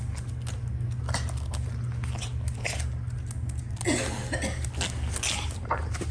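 Small dog chewing and licking at something on the floor: irregular wet clicks and smacks, with a denser, louder stretch about four seconds in.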